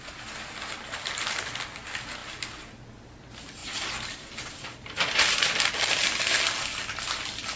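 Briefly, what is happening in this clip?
Newspaper being crumpled into balls by hand and packed around a bottle, heard as repeated bursts of crinkling.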